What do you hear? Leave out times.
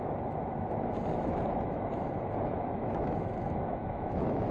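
Honda Deauville NT650V's V-twin engine running under way, heard from onboard together with the rush of wind and road noise.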